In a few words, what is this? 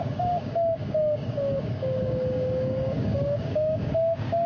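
variometer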